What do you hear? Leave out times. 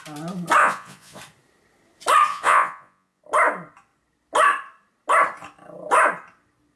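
Pomeranian barking over and over: short, sharp barks, singly and in quick twos and threes.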